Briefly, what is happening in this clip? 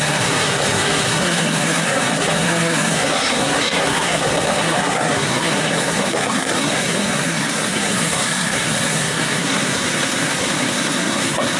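Yuchai YC15-7 mini excavator's diesel engine running steadily while the machine digs.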